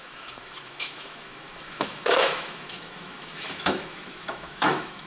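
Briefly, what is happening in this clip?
A series of about five sharp clunks and thuds.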